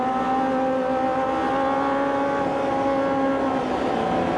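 Kawasaki ZX25R inline-four engine, bored up to 300cc, running hard at a nearly steady pitch as the bike is ridden through a corner, over a rush of road and wind noise.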